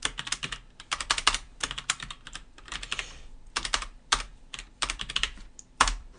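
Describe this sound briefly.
Typing on a computer keyboard: runs of quick keystrokes in clusters.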